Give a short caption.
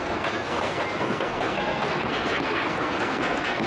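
Passenger coaches rolling past close by, wheels clicking over the rail joints over a continuous rumble.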